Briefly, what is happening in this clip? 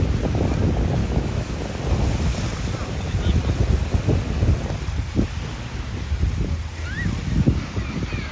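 Small waves washing onto a beach.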